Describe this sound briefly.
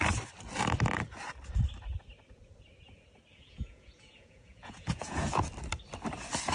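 A cardboard box of shotgun shells being handled and turned in the hand, with rustling and scraping in two bouts.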